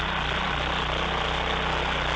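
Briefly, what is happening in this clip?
Walk-behind tractor's single-cylinder Lifan petrol engine running steadily under load while goose-foot tiller rotors churn wet soil.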